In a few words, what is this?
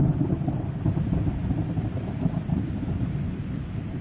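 thunderstorm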